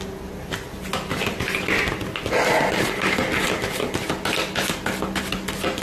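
A deck of tarot cards being handled and shuffled by hand: quiet clicks and flicks of the cards starting about a second in, with one sharp snap about two seconds in and a short rustle of cards just after it.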